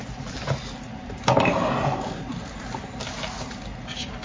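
Handling noise of packaging and items being moved on a table: paper and tissue paper rustling, with a louder rustle about one and a half seconds in that fades over about a second, and a few light knocks afterwards.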